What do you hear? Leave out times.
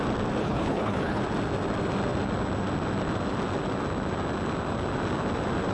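Motor and propeller of a Precision Aerobatics Extra 260 electric radio-controlled model plane in flight, heard from a camera mounted on the plane and mixed with loud rushing airflow.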